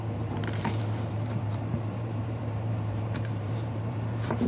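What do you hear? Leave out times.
Chef's knife cutting through a red onion and striking a wooden cutting board.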